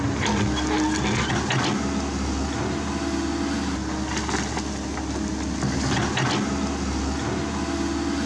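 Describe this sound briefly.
Komatsu PC130F excavator's diesel engine running steadily under load as its bucket tears a tree stump out of the ground.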